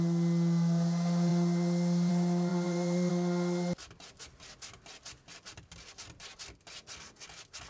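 Electric sander running steadily, sanding down fairing compound, then cutting off suddenly about three and a half seconds in. Quieter rubbing strokes follow, several a second.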